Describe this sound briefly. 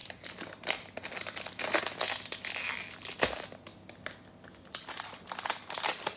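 Foil wrapper of a Topps Chrome baseball card pack crinkling and tearing as it is opened and the cards are pulled out.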